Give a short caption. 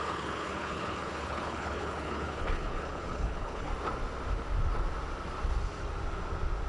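Loaded diesel dump trucks driving on a dirt haul road, the engine running steadily.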